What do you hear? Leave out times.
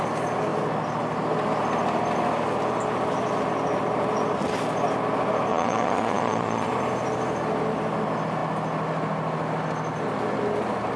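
2002 Blue Bird CS transit bus under way, heard from inside the cabin: its Cummins ISC diesel engine and Allison B400R automatic transmission give a steady drone with a whine that steps in pitch a few times, over road noise and a few sharp cabin rattles.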